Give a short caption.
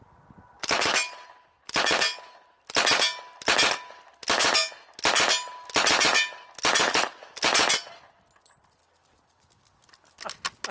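M3 submachine gun in .45 ACP firing full-auto.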